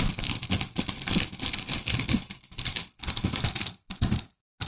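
Steaks searing on the grate of a charcoal kettle grill, sizzling with a dense run of irregular crackles and pops, loudest just at the start.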